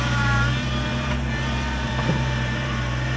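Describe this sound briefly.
Kubota BX23S compact tractor's three-cylinder diesel running steadily under load while the backhoe works, with a hydraulic whine rising and falling now and then.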